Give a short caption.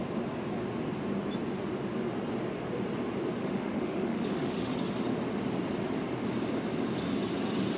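Steady outdoor mechanical drone with a hissing edge and a faint held hum.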